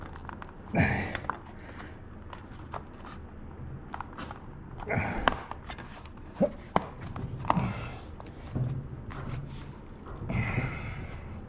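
Hands working plastic wiring-harness clips on a motorcycle frame, trying to snap one into place: scattered sharp clicks and a few short rustling bursts.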